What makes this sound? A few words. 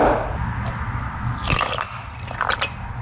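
impact wrench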